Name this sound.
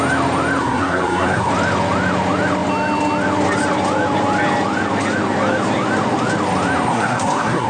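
siren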